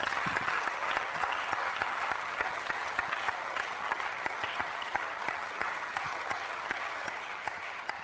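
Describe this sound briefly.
Audience applauding at the close of a talk.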